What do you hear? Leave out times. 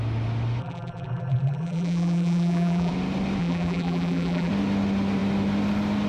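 Aluminium boat's motor speeding up.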